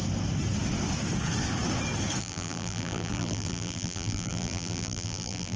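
Freight train of empty stake-sided flat wagons rolling past: a steady rumble of steel wheels on rail, with a few faint clicks, easing slightly toward the end.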